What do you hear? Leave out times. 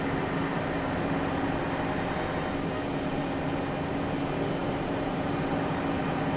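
Ikarus 280 articulated bus with a ZF Ecomat automatic gearbox, its diesel engine running with a steady drone, heard from inside the bus.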